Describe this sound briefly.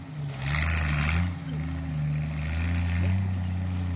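Engine of an open-topped off-road 4x4 working hard up a steep dirt climb.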